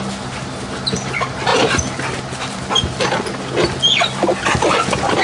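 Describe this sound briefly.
A dog vocalizing in short bursts, several times, over a low steady hum.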